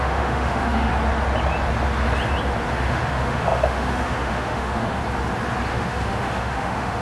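Honeybees humming steadily around an open hive, over a low, steady rumble.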